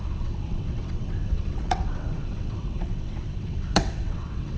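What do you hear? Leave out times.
A few sharp, isolated metal clicks.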